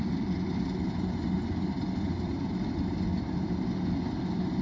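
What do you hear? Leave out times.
Kubota rice combine harvester's diesel engine running steadily, an even low drone without breaks.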